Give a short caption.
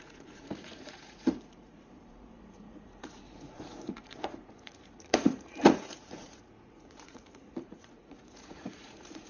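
Clear plastic wrapping crinkling and rustling as it is handled and pulled off a resin tank, with scattered sharp clicks and taps.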